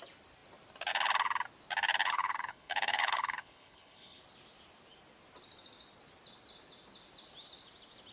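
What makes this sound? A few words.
songbird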